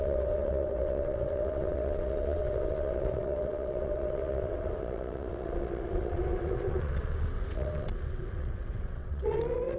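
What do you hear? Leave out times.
Kugoo G-Booster electric scooter's hub motor whining while riding, over heavy wind rumble on the microphone.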